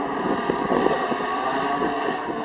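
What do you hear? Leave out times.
Several radio-controlled model airplane engines running in flight together, their pitch rising and falling as the planes pass.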